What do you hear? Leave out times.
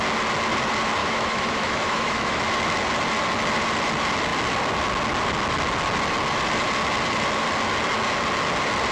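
Microlight trike's engine and pusher propeller running steadily in flight, with heavy wind rush on the onboard microphone and a steady whine in the engine note.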